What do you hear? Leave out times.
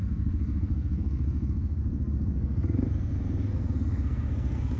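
2004 Yamaha Bear Tracker ATV's single-cylinder four-stroke engine, fitted with an FMF exhaust, running steadily, with a few light knocks and clatter now and then.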